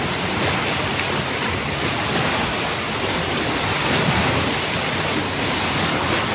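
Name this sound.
outdoor ambience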